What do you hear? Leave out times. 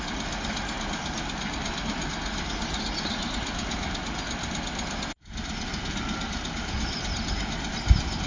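Merseyrail Class 508 electric multiple unit running slowly into the platform and coming to a stand, a steady low rumble from its motors and equipment.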